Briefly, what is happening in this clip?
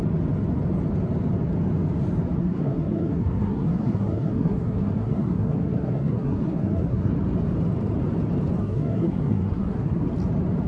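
Steady rushing drone of a jet airliner's cabin in cruise: engine and airflow noise, even and unbroken.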